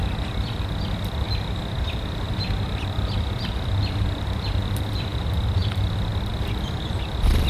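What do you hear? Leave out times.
Steady outdoor background: a low rumble under a thin, steady high whine, with faint scattered ticks.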